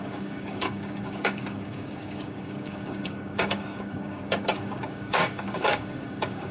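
Silicone spatula stirring and scraping a thick milk-powder dough in a non-stick frying pan, with irregular knocks and clicks of spatula and pan, the loudest about four and a half seconds in. A faint steady hum runs underneath.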